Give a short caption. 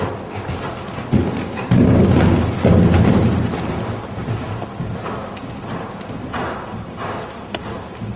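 Hoofbeats of a horse cantering on the soft sand footing of a riding arena, in a steady rhythm that swells louder several times as the horse passes close.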